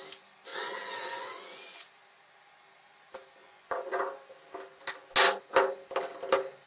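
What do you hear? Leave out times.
Small electric drill running in three short bursts, its pitch wavering, as it bores pilot holes into wood through a brass hinge's screw holes. Light clicks come before it, and a run of sharp knocks and clicks follows.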